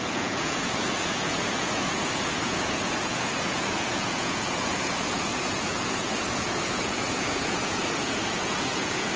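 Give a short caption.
Fast mountain creek rushing and splashing over boulders in whitewater.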